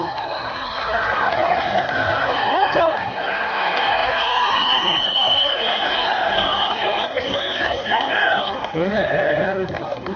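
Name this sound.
shouting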